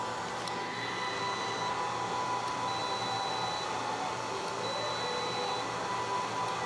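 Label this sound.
relay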